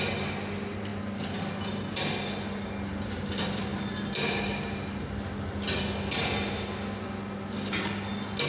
Fribourg, Switzerland - Sculpture Jean Tinguely
Kinetic Sculpture by Jean Tinguely in Espace Jean Tinguely in Fribourg.
Sony MS mic + DAT